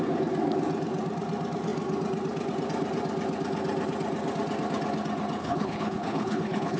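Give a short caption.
2005 Suzuki Boulevard C90's V-twin engine idling steadily through aftermarket exhaust pipes.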